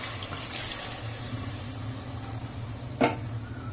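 Water being poured into a cooking pot of chicken and masala, a steady pouring rush, with a single sharp knock about three seconds in.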